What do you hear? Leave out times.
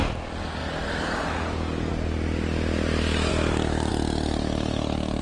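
A motor vehicle's engine running at a steady speed, with road noise.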